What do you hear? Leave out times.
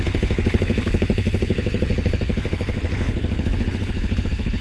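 Kawasaki Ninja 250 motorcycle engine running steadily at low revs, heard from the rider's seat.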